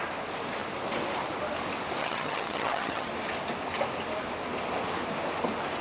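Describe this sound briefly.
Water rushing and splashing past the side of a moving boat, a steady wash with a few sharp clicks in it.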